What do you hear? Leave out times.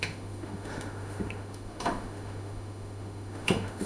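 Scattered small clicks and rattles of a GoPro camera being handled and pushed onto the connector of a DJI Zenmuse H3-3D gimbal.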